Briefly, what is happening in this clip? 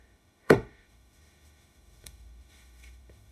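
Fluffy slime squished and stretched between the hands, with faint scattered crackles and small pops.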